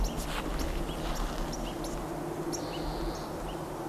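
Outdoor forest ambience: scattered short bird chirps, with one briefly held higher note about three seconds in, over a low steady rumble.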